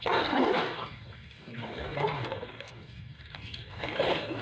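Shallow muddy water sloshing and splashing in a few short bursts as a fishing net is hauled in by hand. The loudest burst comes right at the start and another about four seconds in.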